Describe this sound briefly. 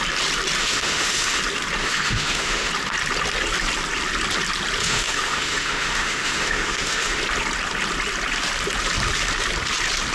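Dry leaves and twigs rustling and crunching as a rope is dragged and laid out across a leaf-covered forest floor, with sharp cracks now and then, over a steady background hiss.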